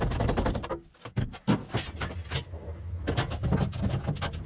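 Sheet metal clattering and knocking irregularly, over a low steady hum.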